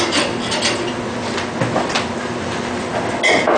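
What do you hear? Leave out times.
Drinking glasses clinking against one another and against the wire glass rack of a 1949 GE RA-949 portable dishwasher as they are set in place. The clinks come in several short bursts of clatter.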